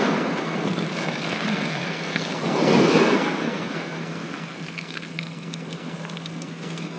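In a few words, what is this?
waves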